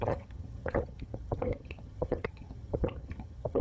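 Close-miked gulping as a person drinks water from a glass mug: a series of short swallows, about two a second.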